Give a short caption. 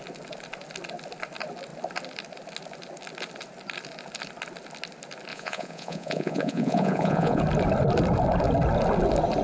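Underwater water noise.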